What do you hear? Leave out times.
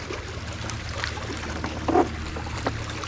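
Bow-mounted electric trolling motor humming steadily, with light water sounds against the hull.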